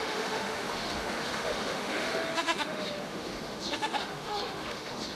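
Rural farmyard ambience: livestock bleating faintly, with a brief call about one and a half seconds in, over repeated short high chirps.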